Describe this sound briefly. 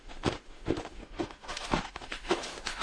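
Crushed ice, some of it coated in matcha powder, crunched and chewed between the teeth close to a clip-on microphone: a dense, unbroken run of crisp crunches.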